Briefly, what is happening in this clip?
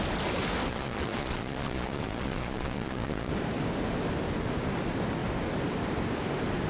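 Ocean surf breaking on a sandy beach, a steady rush of noise with wind buffeting the microphone.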